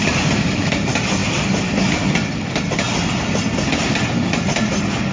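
Pakistan Railways passenger coaches rolling past close by. The wheels clatter over the rail joints with irregular sharp clicks over a steady rumble.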